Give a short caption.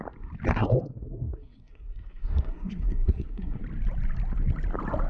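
Water splashing and sloshing right at the microphone of a camera strapped to a swimming golden retriever's back.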